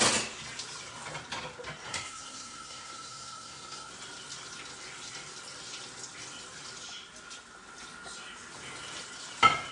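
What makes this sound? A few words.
pots and pans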